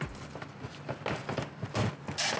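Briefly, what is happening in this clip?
Handling noise from a studio strobe on a light stand being adjusted with its octagonal softbox: a series of sharp clicks and knocks.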